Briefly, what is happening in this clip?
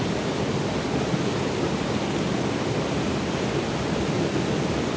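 Shallow rocky stream flowing over stones, an even, unbroken low rush of water.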